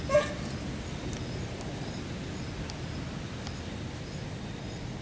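Steady outdoor background noise with a few faint ticks and rustles, broken once about half a second in by a single short, pitched animal call.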